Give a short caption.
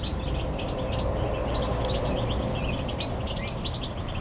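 Songbird nestlings begging with a dense, continuous stream of rapid high chirps.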